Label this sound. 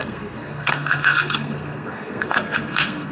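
wrench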